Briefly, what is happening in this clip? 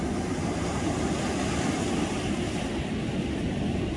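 Ocean surf breaking on a sandy beach: a steady rush of waves and foam that swells and eases.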